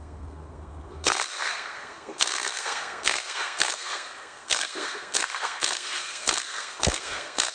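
Suppressed Cobray M11 9 mm machine gun firing short bursts and single shots into plastic soda bottles: about a dozen sharp cracks from about a second in, roughly half a second apart.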